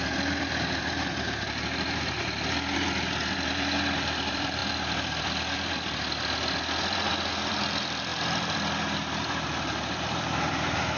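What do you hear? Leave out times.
Sonalika tractor's diesel engine running steadily under load while it drives a rotary tiller through a flooded, muddy paddy field.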